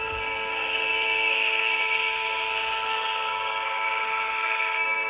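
The Quantum sound decoder in an HO-scale Atlas EMD SDP35 model locomotive playing one long diesel horn blast through its onboard speaker. It swells over the first second, holds steady, and cuts off after about five and a half seconds.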